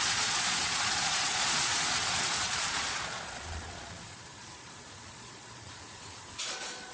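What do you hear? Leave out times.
Automatic wood lathe turning a wooden spindle blank.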